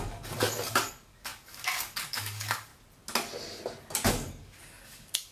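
Handling noise: a series of sharp knocks and clicks with rustling between them as tools such as a triangle and pencil are gathered and set down at a workbench.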